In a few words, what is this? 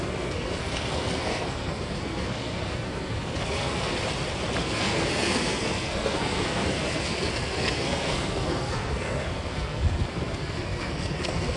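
wind and water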